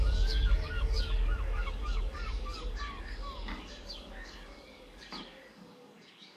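Birds chirping in a quick series of short notes, about four a second, with more scattered higher chirps, over a low steady drone that fades away.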